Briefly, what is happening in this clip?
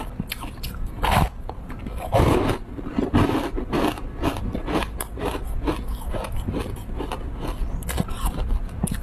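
Close-miked chewing and crunching of refrozen ice coated in dry buckwheat powder: a dense run of crackling crunches.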